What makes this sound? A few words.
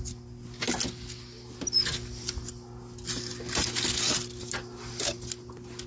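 dry leaves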